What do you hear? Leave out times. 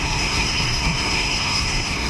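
Jet aircraft engines running on an aircraft carrier's flight deck: a steady, high-pitched whine over a low rush.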